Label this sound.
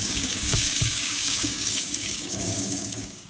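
water tap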